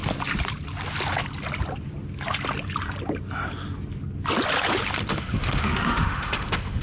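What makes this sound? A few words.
fish splashing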